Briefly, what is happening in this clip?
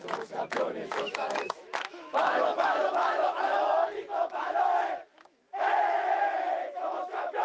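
A group of ultimate frisbee players chanting and shouting together in a victory huddle.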